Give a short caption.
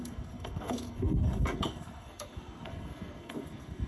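A few knocks and clicks of handling.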